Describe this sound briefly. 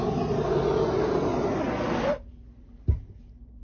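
Handheld gas torch burning steadily with its flame on a wooden axe handle, scorching the wood.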